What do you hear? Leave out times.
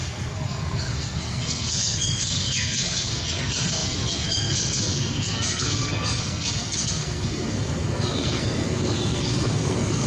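High-pitched animal calls, each falling in pitch.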